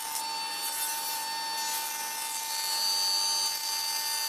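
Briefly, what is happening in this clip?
Woodworking power machinery cutting wood.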